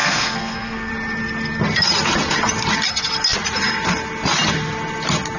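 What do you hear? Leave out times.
Automatic chain link forming and butt welding machine running.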